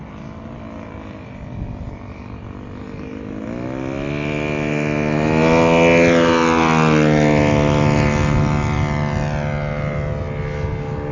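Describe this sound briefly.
Saito 80 single-cylinder four-stroke glow engine of a radio-controlled FW-190A model plane in flight.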